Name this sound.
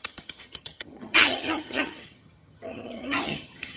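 dog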